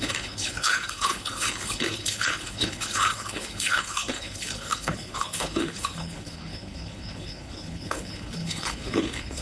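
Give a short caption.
Close-miked crunching of hard ice being bitten and chewed.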